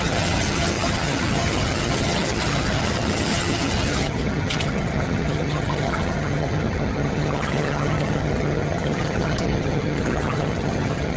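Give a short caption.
River water running over shallows, a steady rush.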